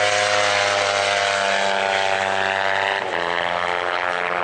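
Small-capacity Kawasaki race motorcycles running at high revs through a bend, the engine note sliding slowly down in pitch and then dropping sharply a little over three seconds in.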